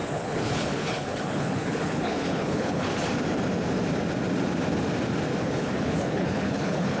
Sequence of a journey with 'Tramwaj 19' from Bytom to Katowice, past peri-urban brownfield sites and along humming traffic arteries of the Upper Silesian Industrial Region. The tram itself couldn't be more regional: a 'Konstal 105Na', manufactured from 1979 to 1992 in Chorzów's Konstal factories.
Recorded with binaural microphones.